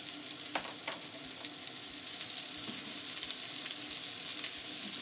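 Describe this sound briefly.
Bacon chunks and sliced garlic sizzling steadily in hot olive oil in a frying pan, with a few clicks of tongs moving the pieces.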